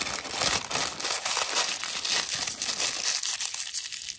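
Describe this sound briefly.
Tissue paper rustling and crinkling as hands fold and twist it around small doll pieces.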